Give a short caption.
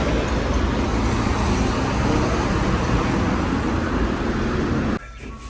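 Street traffic noise, cars on the road passing close by, with a heavy low rumble.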